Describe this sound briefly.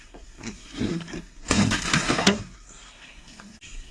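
Wild birds chirping and calling in the trees.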